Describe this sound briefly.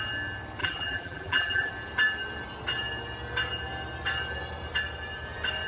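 Coaster commuter train's Siemens Charger SC-44 diesel locomotive rumbling as it moves slowly past.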